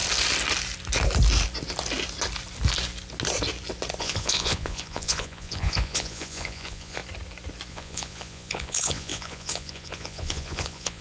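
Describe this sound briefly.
Biting into and chewing a hot-Cheeto-crusted fried chicken sandwich, the crisp coating crunching and crackling in the mouth.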